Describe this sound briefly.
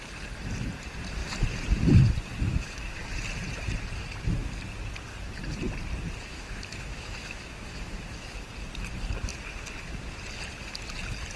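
Sea kayak moving through choppy water: paddle strokes and water splashing and lapping at the hull, with irregular gusts of wind buffeting the microphone.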